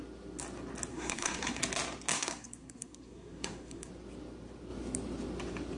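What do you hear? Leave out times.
Screwdriver bits clicking and clattering against a stone countertop as a hand picks them up.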